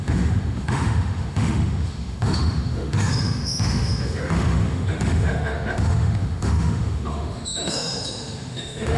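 Basketball dribbled on a hardwood gym floor: repeated bouncing thuds in a reverberant hall, with short high sneaker squeaks and players' indistinct voices.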